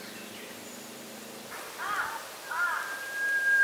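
A bird singing outdoors: a few short arched notes, then a long steady whistle, ending in a loud quick phrase that climbs higher.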